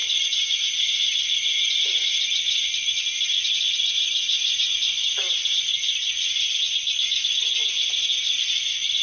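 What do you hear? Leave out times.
Night-time insect chorus: a steady, fast-pulsing chirr like crickets.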